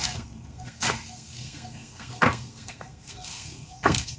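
Four light knocks and clicks, a second or so apart, as a carburetor body and a plastic bottle are handled and set down.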